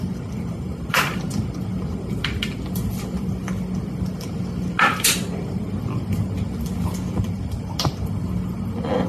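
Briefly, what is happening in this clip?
Amazon parrot cracking dried corn kernels off the cob with its beak: scattered sharp crunches and clicks.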